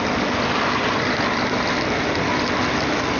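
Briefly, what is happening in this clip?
Steady riverside background noise: an even hiss with a faint low hum underneath.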